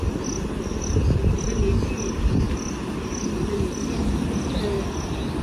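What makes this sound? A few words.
insect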